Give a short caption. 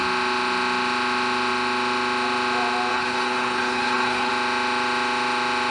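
Hydraulic press pump running with a steady, unchanging hum of several tones while the ram presses down on an MDF board under rising load.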